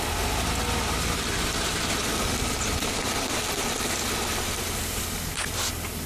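Steady low hum of an idling vehicle engine under a hiss of wind noise. Two short sharp clicks come near the end.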